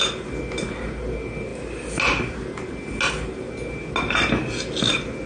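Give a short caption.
Kitchen knife clicking and knocking against a cake plate as a carrot cake is sliced, in scattered single strokes.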